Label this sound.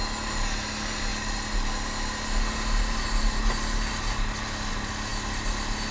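ATV engine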